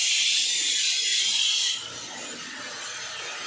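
Air spray gun hissing steadily as it sprays thinned lacquer, cutting off suddenly about one and a half seconds in when the trigger is released; a quieter rustling follows.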